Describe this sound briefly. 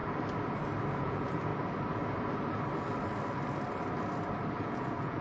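Steady road and engine noise inside a car driving at road speed.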